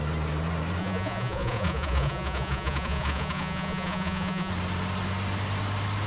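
Racing truck's diesel engine pulling hard under load, its pitch climbing slowly. About one and a half seconds in it drops and recovers sharply at a gear change, then climbs steadily again.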